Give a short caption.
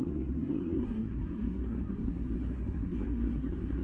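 Yamaha R1M superbike's crossplane inline-four engine, heard from on the bike. It runs at low speed with a low, uneven note.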